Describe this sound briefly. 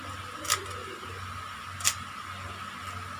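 Plastic layers of a stickerless 3x3 puzzle cube being turned by hand, with about five sharp clicks at irregular intervals as the layers snap round, over a steady background hum.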